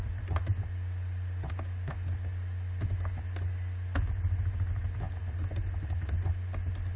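Computer keyboard keys clicking in an irregular run as text is typed and retyped, over a steady low hum.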